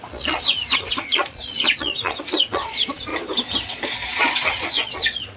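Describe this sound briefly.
Chickens clucking and chirping busily with many short, quick calls.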